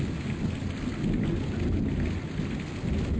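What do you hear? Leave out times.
Heavy rain falling steadily on a street and trees, with thunder rumbling low at times.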